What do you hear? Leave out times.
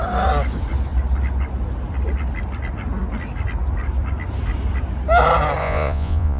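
Domestic goose honking.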